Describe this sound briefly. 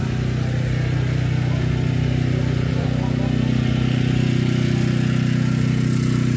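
A motor running steadily at a constant speed, a low even hum with no change in pitch.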